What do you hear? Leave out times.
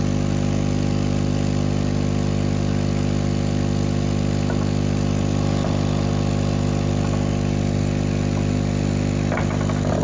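Hot-air rework gun blowing steadily, its blower fan humming, while a replacement MOSFET is reflowed onto a motherboard's VRM section. A few light clicks sound through it.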